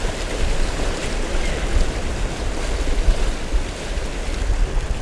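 Waves washing and splashing against jetty rocks, with gusty wind buffeting the microphone in a low, uneven rumble.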